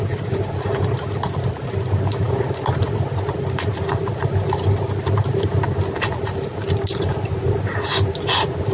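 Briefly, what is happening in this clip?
Close-miked chewing of spicy mala tteokbokki, rice cakes and noodles, with small scattered clicks of a spoon and chopsticks in the bowl over a steady low hum.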